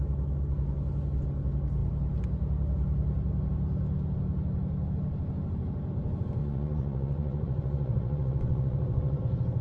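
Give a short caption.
Steady low rumble of a moving vehicle heard from inside the cabin.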